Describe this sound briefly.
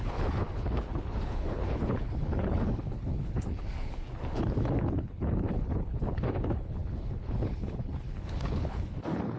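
Strong, gusty mountain wind buffeting the microphone: a loud, continuous rumble that swells and dips with the gusts. The wind is strong enough to threaten to knock a hiker off his feet.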